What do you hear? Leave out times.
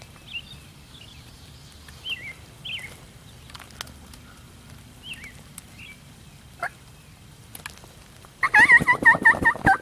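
Wild turkey gobblers gobbling: two loud gobbles.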